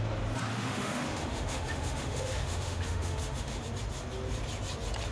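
A brush scrubbing in quick strokes, several a second, against the rubber inner liner of a car tyre, spreading repair cement over the area to be patched.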